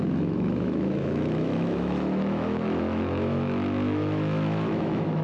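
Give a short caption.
Harley-Davidson Road Glide's Milwaukee-Eight V-twin, fitted with a Feuling 465 Reaper cam, running hard under load on a chassis dyno during a dyno pull.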